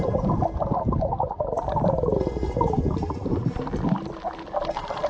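Underwater sound picked up through a camera's housing: water rushing and gurgling bubbles, full of short wavering and sliding pitches, as a diver swims.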